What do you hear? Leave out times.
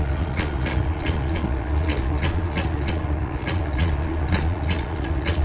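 A ginger tabby cat lapping water from a plastic tub.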